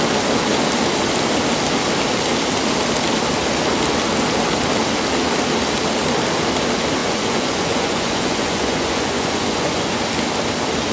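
Heavy rain falling steadily on open water and reeds, an even hiss with no breaks.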